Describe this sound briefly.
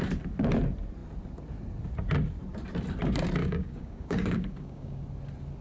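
Irregular knocks and clatter on a plastic fishing kayak as a heavy fish is fought on rod and reel, some knocks coming in quick clusters.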